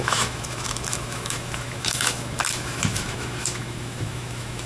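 A few quiet, sharp snips and clicks of scissors cutting clear sticky tape, bunched together a little past the middle, over a faint steady hum.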